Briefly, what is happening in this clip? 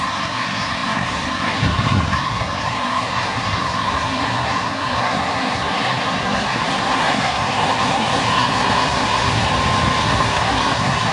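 Versatile DT620 tracked tractor's diesel engine running steadily under load while pulling a planter, with a steady whine over the rumble.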